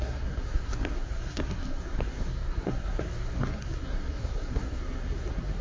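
Footsteps climbing stone steps: a crisp step roughly twice a second, over a steady low rumble.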